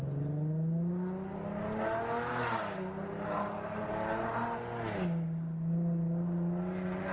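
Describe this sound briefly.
Infiniti G37's 3.7-litre V6 engine heard from inside the cabin, revving under acceleration in manual mode.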